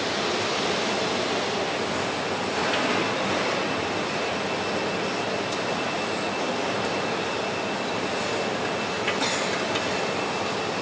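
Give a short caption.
Machine tools running on a factory floor, a steady even rushing noise with no clear rhythm.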